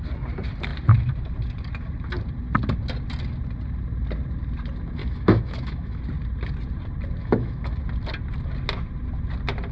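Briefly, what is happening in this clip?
Steady low rumble on a boat.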